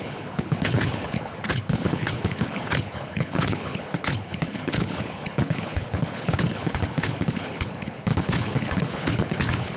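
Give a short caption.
Aerial fireworks finale barrage heard from the firing site.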